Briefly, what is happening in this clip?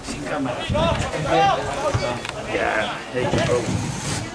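Indistinct voices of people talking and calling out, heard throughout with no clear words.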